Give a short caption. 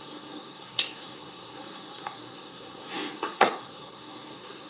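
Scattered clicks and knocks of parts and hand tools being handled on an engine as a coil-on-plug ignition coil is unplugged and removed, over a steady hiss.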